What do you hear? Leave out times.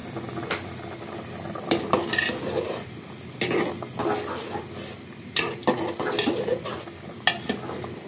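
Metal spoon stirring beef curry in a metal pot, clinking and scraping against the sides over the steady sizzle of the cooking sauce.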